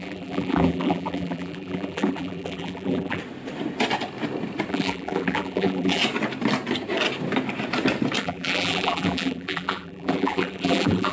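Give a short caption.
Unboxing handling noise: a cardboard box being opened and the plastic-wrapped sound bar slid out, with rustling and crinkling of the plastic wrap and irregular clicks and scrapes. Two sharp knocks.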